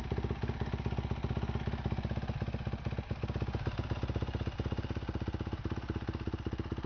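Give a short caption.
2017 Honda CRF450R's 450 cc single-cylinder four-stroke engine idling steadily through a Yoshimura aftermarket exhaust, warming up just after a cold start, with an even, unchanging firing beat.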